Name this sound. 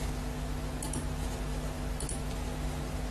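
clicks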